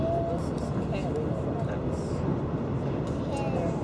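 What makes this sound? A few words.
train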